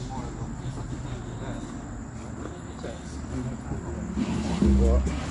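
Indistinct voices of people talking at a distance over a steady low hum. A louder voice comes with a low bump about five seconds in.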